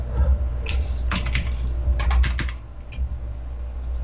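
Computer keyboard keys and mouse buttons clicking while working in Photoshop: a few scattered clicks, then a quick run of several clicks a little after two seconds in, over a steady low hum.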